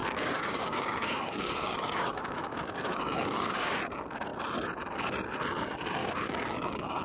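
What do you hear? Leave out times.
Steady wind buffeting the microphone, a continuous rushing noise with a gently rising and falling level.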